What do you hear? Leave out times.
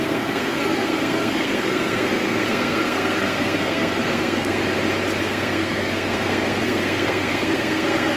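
Block-ice plant machinery running.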